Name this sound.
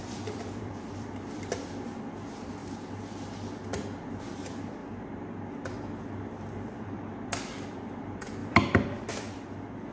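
spoon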